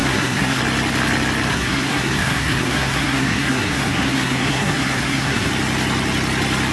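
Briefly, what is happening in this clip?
Piston aircraft engine and propeller running at a steady pitch during a ground run-up as the power is advanced toward full throttle.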